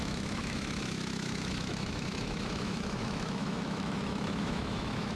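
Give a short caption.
Four-stroke single-cylinder racing kart engines at full race pace. Their pitch climbs as the karts accelerate out of corners and sags when they lift for the next turn, over a steady rush of wind noise.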